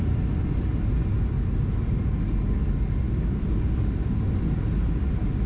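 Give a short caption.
Steady low rumble of engine noise and rushing air inside the cabin of a Boeing 737-800 with CFM56-7B engines, on short final just before touchdown.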